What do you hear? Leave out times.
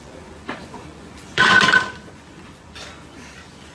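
Loaded barbell clanking against the floor, the metal plates ringing briefly.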